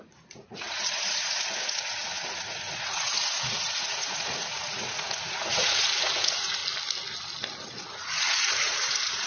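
Battered chicken kabab pieces deep-frying in hot oil, sizzling. The sizzle starts suddenly about a second in as the pieces hit the oil, and gets louder in steps around three, six and eight seconds.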